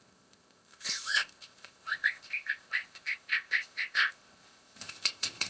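Four-week-old Scottish terrier puppies squeaking. A short squeal comes about a second in, then a run of about ten high whimpers at roughly four a second. A patch of scratchy rustling follows near the end.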